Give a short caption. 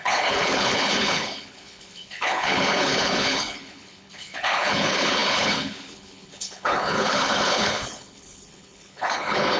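Chain-link fence making machine running in repeated cycles.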